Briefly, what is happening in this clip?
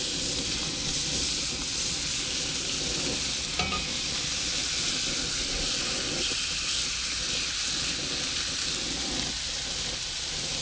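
Blackened catfish fillets sizzling in butter in a hot cast-iron skillet over a propane burner, searing after being flipped. A steady frying hiss that slowly gets a little quieter, with a couple of faint clicks.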